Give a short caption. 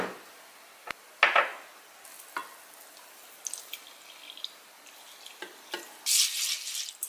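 Preparing seasoned rice in a rice cooker's inner pot: the pot is set down with a few sharp thuds and handled with small clicks.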